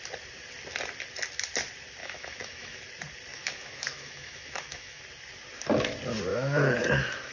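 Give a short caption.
Plastic bag of queso fresco crinkling and rustling in the hands while pieces are cut and crumbled off with a knife, giving scattered small clicks and taps.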